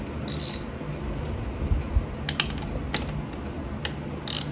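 Ratchet wrench with a 3/8-inch socket on an extension clicking in short, irregular strokes as it snugs down the battery hold-down bracket bolt, worked gently so the bolt is not overtightened or stripped.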